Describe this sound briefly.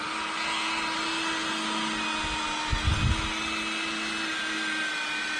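Dremel rotary tool running steadily with a stainless steel bristle wheel, wire-brushing a chainsaw cylinder to clear off melted plastic where the crank seal will sit; a steady whine over the hiss of the bristles on the metal.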